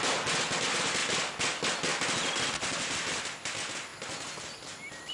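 Rural background ambience: a dense, rapid crackling buzz of insects with a few short bird chirps, fading toward the end.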